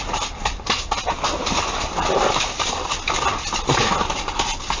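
Freshly landed brook trout flopping and slapping on the ice, a fast irregular run of wet thumps and knocks.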